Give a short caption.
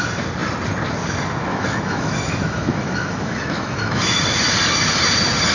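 Freight train of covered boxcars rolling around a curve: a steady rumble of steel wheels on rail with a few short knocks.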